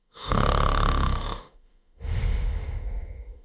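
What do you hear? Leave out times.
A person snoring.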